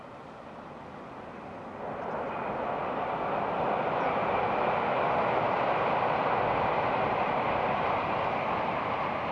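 Tokaido Shinkansen bullet train passing at high speed over a steel truss bridge: a rushing rumble that swells about one and a half seconds in, holds loud, and starts to fade near the end.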